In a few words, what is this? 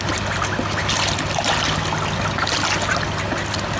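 duck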